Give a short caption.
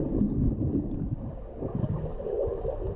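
Muffled low rumble and churn of water and bubbles picked up by a camera held underwater, as a swimmer flips and kicks through the water.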